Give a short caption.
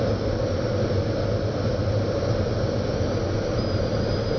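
Steady rush of airflow around a glider in flight, heard from the cockpit, with a faint high thin tone wavering above it.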